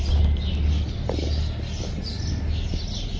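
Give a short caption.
Small birds chirping busily and continuously, many short high chirps overlapping, with a few isolated sharp clicks.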